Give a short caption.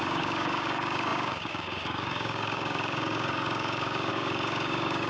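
Royal Enfield Continental GT 250's single-cylinder four-stroke engine pulling the bike along on the road, freshly rebuilt. It rises in pitch as the bike accelerates, with several short breaks where the throttle is shut for a gear change.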